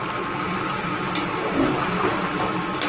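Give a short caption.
Wooden spatula stirring thick okra curry in a nonstick pot, with scattered knocks and scrapes against the pot.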